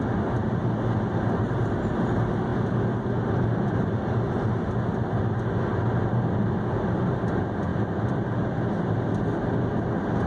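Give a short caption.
Steady road noise of a car driving at cruising speed, heard from inside the cabin: tyres on pavement and engine hum running evenly.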